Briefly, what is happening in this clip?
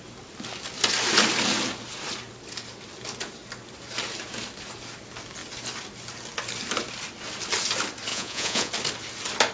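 Duct-taped cardboard box being ripped apart and crushed by hand and foot.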